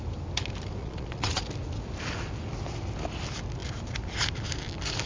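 Tent being pitched: a thin tent pole clicking and knocking as it is handled, and the nylon fly and mesh inner rustling, with a few short sharp clicks over a steady low rumble.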